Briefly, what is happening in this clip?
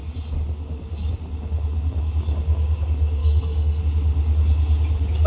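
Diesel locomotive approaching with a steady low engine rumble.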